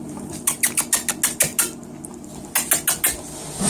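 Quick runs of sharp kissing noises from a person calling puppies: about seven in a row starting just under a second in, then four more after a short pause.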